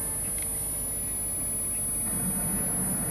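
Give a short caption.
Valve television set running on the 405-line system. It gives the steady high-pitched whistle of its line timebase near 10 kHz, over a low steady rumble from its loudspeaker.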